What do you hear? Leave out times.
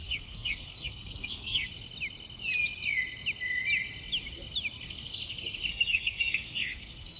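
Nature ambience of many birds chirping and singing over a steady trill of crickets or other insects.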